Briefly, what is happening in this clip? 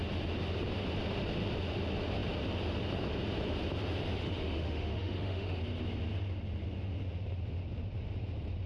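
Onboard sound of a Spec Miata race car at speed: a steady, loud drone of engine, wind and road noise.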